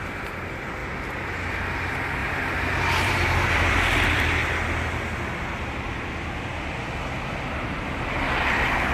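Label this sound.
road traffic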